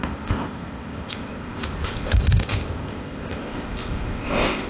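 Clicks and knocks from a small FPV drone being handled and set down on a hard tabletop, with a cluster of loud knocks about two and a half seconds in, over a steady low hum.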